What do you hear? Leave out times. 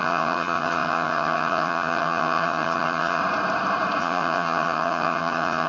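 Steady underwater ambience: an even hiss with faint scattered clicks.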